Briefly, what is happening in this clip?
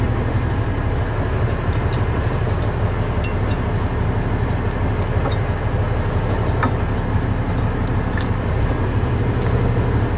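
A 20-ton tow truck's engine runs steadily while the rear wheel-lift hydraulic controls are worked.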